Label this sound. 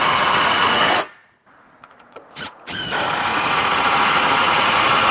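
cordless driver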